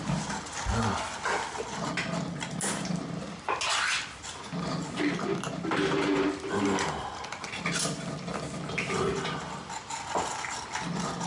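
A group of cats eating cat food from bowls on a tile floor: irregular wet chewing and smacking, with bowls clicking and knocking now and then, one sharp click about two and a half seconds in.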